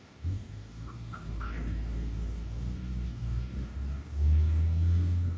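A low rumble that comes up about half a second in and grows loudest near the end before dropping away, with a few faint short high chirps about a second in.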